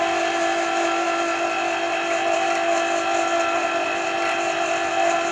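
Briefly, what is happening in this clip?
Small electric wire-rope hoist on a mini roof crane running, its motor giving a steady whine of several even tones.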